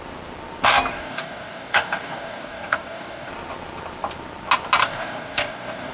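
A screwdriver and small plastic parts clicking and tapping against a ceiling light's base plate and terminal block while its wires are connected: one sharp clatter about half a second in, then a handful of lighter, scattered clicks.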